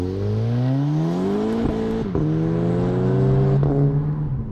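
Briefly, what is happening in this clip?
Modified 2013 Volkswagen Golf GTI (Mk6) with a K04 turbo upgrade and cat-back exhaust pulling away hard. Its turbocharged 2.0-litre four-cylinder rises steeply in pitch.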